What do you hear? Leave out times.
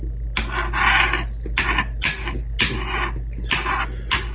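Metal spoon scraping and tapping across a nonstick frying pan as it spreads melting margarine.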